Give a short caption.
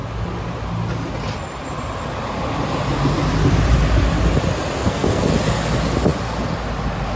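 City road traffic.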